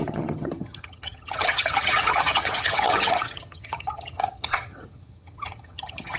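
Water sloshing and splashing in a plastic tub as a hand swishes a die-cast toy car through soapy water, in uneven bursts, the longest from about one and a half seconds in to three and a half.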